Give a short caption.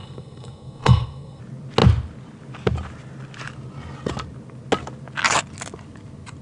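Hatchet chopping and splitting kindling from a wood log: irregular sharp chops.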